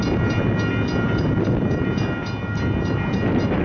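Railroad crossing bell ringing in quick, even strikes, about four a second, over a low rumble.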